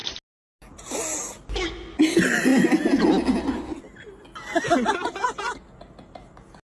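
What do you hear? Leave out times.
People laughing and talking over short home-video clips, in two bursts broken by a brief silence.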